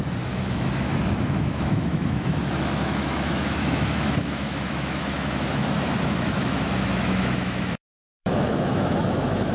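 Wind blowing on the microphone over surf breaking on a pebble beach, a steady loud noise heaviest in the low end. It drops out to silence for a split second about seven and a half seconds in.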